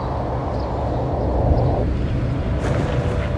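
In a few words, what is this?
city traffic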